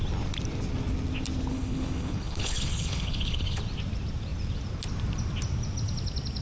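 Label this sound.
fishing reel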